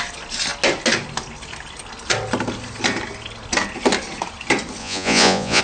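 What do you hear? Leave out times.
Irregular clinks and knocks of a cup-type oil filter wrench being handled and bumped against the oil filter and surrounding metal while it is worked into place underneath the car.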